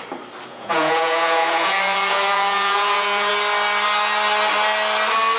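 Craftsman belt-drive garage door opener running with the door moving. About half a second in it starts a loud, steady whine made of several tones, which steps slightly up in pitch near the end. This is an excessive noise that the owner takes for a serious problem.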